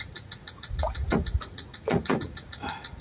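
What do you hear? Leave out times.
Sharp knocks and clicks of fishing tackle handled against a wooden boat as a baited two-hook bottom rig with cut-fish bait is lowered over the side, with a faint fast ticking underneath.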